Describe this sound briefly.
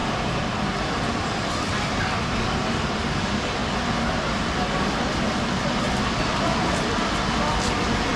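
Busy city-street ambience: the chatter of passers-by over a steady low traffic rumble.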